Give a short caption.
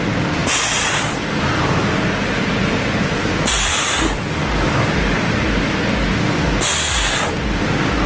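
A man breathing out sharply through his mouth on each repetition of a dumbbell stiff-leg deadlift.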